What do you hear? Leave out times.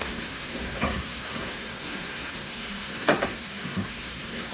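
Mixed vegetables and green bell peppers sizzling in hot coconut and sesame oil in a stainless steel pan.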